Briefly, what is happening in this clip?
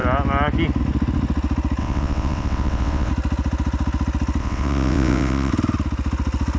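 Dirt bike engine heard up close from the rider's own bike, running continuously on a trail ride and revving up and down with the throttle.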